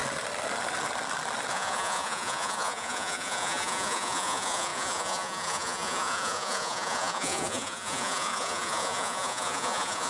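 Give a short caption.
All-Power electric drill spinning a rubber-finger chicken plucker attachment, the fingers slapping and stripping feathers from a chicken carcass. The motor's whine rises and falls in pitch as the plucker is pressed against the bird.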